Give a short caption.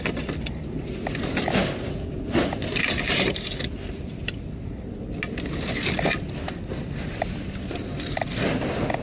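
Dry scrap wood pieces clattering and knocking together as kindling is gathered from a pile and handled into a metal mesh fire pit.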